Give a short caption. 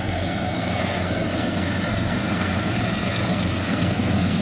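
KiwiRail DX-class diesel-electric locomotive engines running, heard first close alongside as a loud, steady drone.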